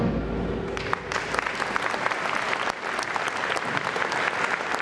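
Audience applause, rising out of a short lull about a second in and then carrying on steadily as a dense patter of hand claps.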